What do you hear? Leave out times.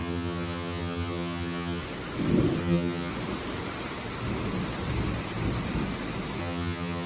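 Heavy summer rain pouring steadily onto the street.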